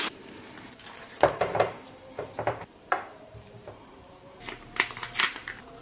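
Plastic film lid peeled off a ration meal tray, then a spoon scraping and knocking rice out of the tray onto a plastic mess tray in a few separate bursts of clicks and scrapes.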